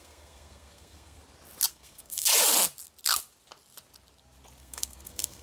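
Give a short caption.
Crunching, scraping handling noise as a potted yellow apricot (mai vàng) bonsai is lifted and set in place.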